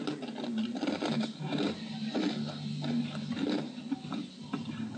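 A person chewing a mouthful of Froot Loops cereal close to the microphone: a series of irregular crunches.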